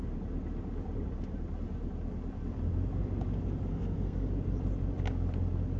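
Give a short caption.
Inside the cabin of a 1968 Chevelle Nomad station wagon on the move.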